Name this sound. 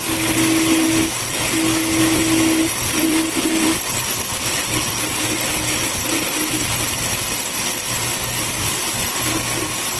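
lathe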